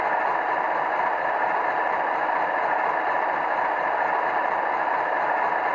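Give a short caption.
Diesel locomotive sound, a steady, unbroken engine drone with train running noise.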